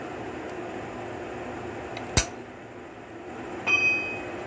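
Small steel wrench clinking against the valve adjuster and cylinder head of a Suzuki DR-Z125 engine while the valve clearance is set. There is one sharp click about halfway through, then a second clink near the end that rings briefly like struck metal, over steady background noise.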